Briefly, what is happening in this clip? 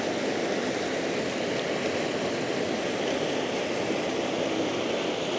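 Steady rush of flowing water, an even continuous noise with no breaks.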